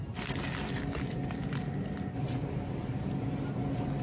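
Steady hum of a supermarket's frozen-food aisle, with a few sharp clicks and knocks from grocery items being handled. The loudest knock comes near the end.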